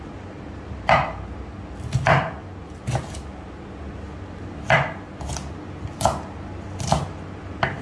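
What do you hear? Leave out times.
Kitchen knife cutting broccoli on a wooden cutting board.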